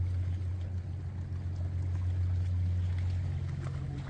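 Steady low hum of a boat's engine running somewhere in the harbour.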